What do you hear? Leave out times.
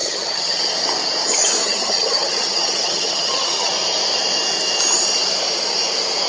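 A steady, high-pitched insect chorus of the tropical forest, with a few faint short chirps.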